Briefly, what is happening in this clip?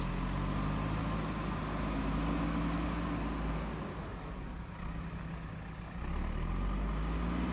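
Backhoe loader's diesel engine working hard, its revs rising and falling over and over as it pushes and lifts soil.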